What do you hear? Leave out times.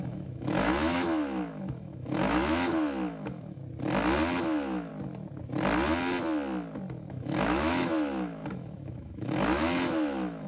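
Grasstrack sidecar's twin-cylinder engine revved through its new stainless steel exhaust.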